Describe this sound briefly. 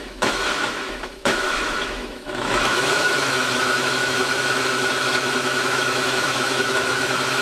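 Breville Fresh & Furious blender running its preset smoothie cycle on frozen pineapple and mango.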